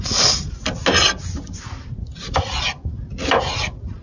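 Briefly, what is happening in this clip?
Kitchen knife chopping onion on a cutting board.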